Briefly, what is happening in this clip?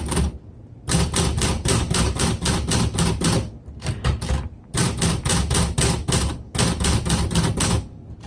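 1973 Facit-Odhner all-metal manual typewriter being typed on.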